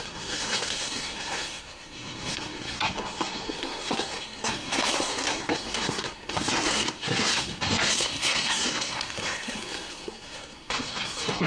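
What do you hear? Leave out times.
Cardboard packaging and a plastic bag being handled while a monitor is unpacked: irregular rustling, crinkling and scraping, with a few sharp knocks.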